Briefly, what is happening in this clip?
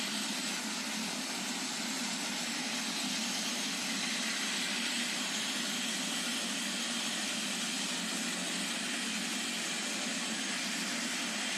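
Turbine helicopter idling on the ground, a steady engine roar.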